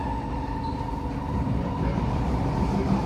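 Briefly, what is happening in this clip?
Kawasaki-built C151A metro train pulling away and accelerating, heard from inside the carriage.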